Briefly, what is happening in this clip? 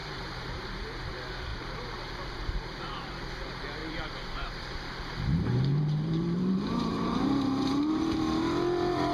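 An off-road SUV's four-cylinder engine idles.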